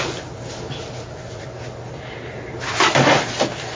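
Mostly near silence, then a brief soft rustle about three seconds in and a light click at the very end, as a bundle of rolled, plastic-wrapped diapers and a cardboard base disc are handled on a cutting mat.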